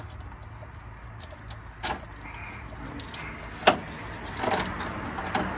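Radiator and cooling-fan assembly being worked loose and lifted out of the car, with plastic and metal parts clicking and knocking. The sharpest knock comes about three and a half seconds in, followed by a short rattle as the unit comes free.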